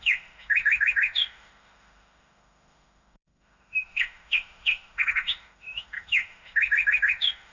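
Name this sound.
bird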